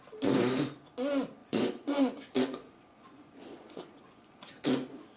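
Baby blowing raspberries: a string of short buzzing lip bursts, about six in quick succession, then a pause, then two more near the end.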